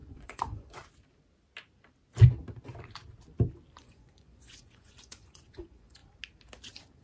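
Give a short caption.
Clear orange pre-made Elmer's Gue slime squished and kneaded by hand: sticky crackles and pops.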